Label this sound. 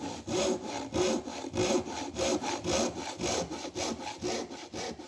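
hand saw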